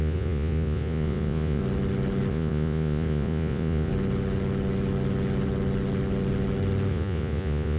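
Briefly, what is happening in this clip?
Paramotor engine and propeller running steadily in flight, a continuous even drone.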